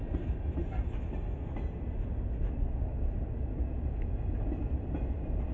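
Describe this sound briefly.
Freight train cars rolling past close by: a steady rumble of steel wheels on rail with scattered clicks and knocks as the wheels pass over the rail joints.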